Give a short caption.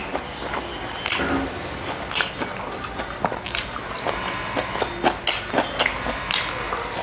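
Close-miked eating of small fish curry with rice, eaten by hand: chewing and biting with crunchy, sharp clicks coming at an irregular pace.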